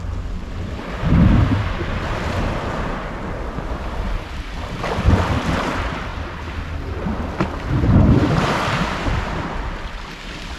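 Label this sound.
sea waves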